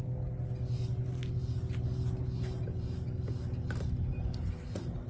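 An engine running steadily, a low even hum. A few light clicks and taps from fishing rods and gear being handled sit over it.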